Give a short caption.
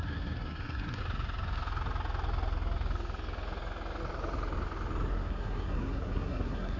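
Steady engine rumble of aircraft and vehicles running on an airport apron.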